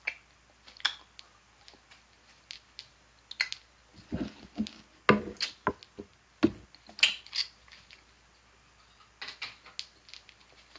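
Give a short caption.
Handling noise from a plastic-sleeved freezer pop.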